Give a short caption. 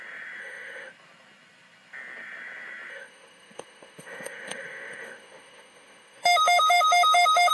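Emergency Alert System header on weather radio.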